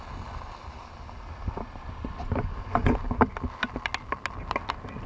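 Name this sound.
rain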